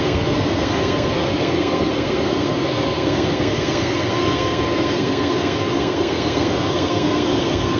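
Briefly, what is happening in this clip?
Airbus A320 jet engines running during the landing, a loud, steady rush with a steady whine through it.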